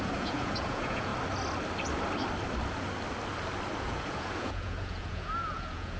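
Shallow river running over stones, with a few short bird chirps; about three-quarters of the way in it cuts to quieter outdoor ambience where a bird calls repeatedly, a short rising-and-falling note about once a second.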